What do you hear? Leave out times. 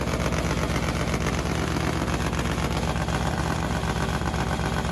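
Top Fuel nitro drag motorcycle engine running loudly at idle, a rapid, even rumble of firing pulses.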